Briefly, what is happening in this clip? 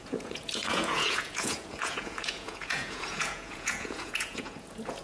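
Close-up wet eating sounds of a man gnawing and sucking tender braised pork leg bone meat: chewing, lip smacks and small clicks.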